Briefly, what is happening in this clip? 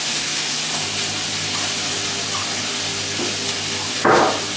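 Lard melting and sizzling in hot cookware on the hob, a steady frying hiss.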